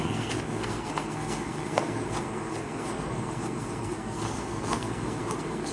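A cotton rag rubbing polishing paste over a Honda CD 70 headlight lens: faint, scratchy scrubbing with a few small clicks, over a low steady hum.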